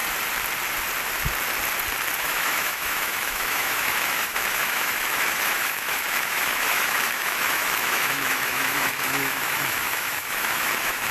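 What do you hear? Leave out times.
Heavy tropical rain pouring steadily, a dense, even hiss of downpour on a wet street and the surroundings.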